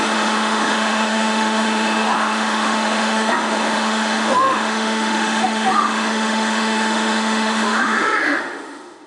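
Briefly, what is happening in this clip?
Countertop blender motor running steadily and super loud as it blends frozen banana chunks.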